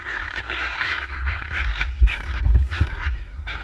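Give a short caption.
A group of parrots giving harsh, squawking calls, many overlapping in quick succession.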